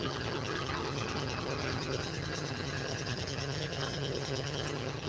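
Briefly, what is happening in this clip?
An engine running steadily with a constant low hum under general construction-site noise.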